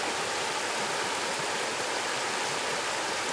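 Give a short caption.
A small creek's water rushing steadily.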